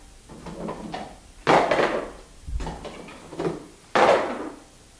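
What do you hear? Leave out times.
Unboxing sounds: packing tape being pulled off a cardboard box.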